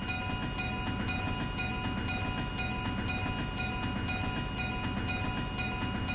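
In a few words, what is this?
crossing bell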